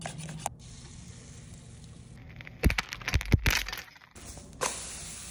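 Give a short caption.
Pan-cooking and handling noises: a few sharp clicks and knocks.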